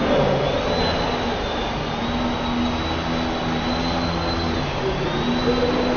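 Small radio-controlled foam aerobatic plane's electric motor and propeller buzzing in flight, with a thin high whine and a lower drone that rise and fall as the throttle is worked.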